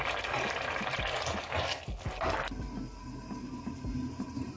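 A spoon stirring a thick simmering vegetable stew in an enamelled cast-iron pot, with a few scrapes and knocks against the pot. About halfway through it goes quieter, and a single knock comes at the end.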